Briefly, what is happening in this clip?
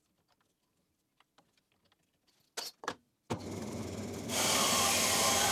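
A DoAll bandsaw.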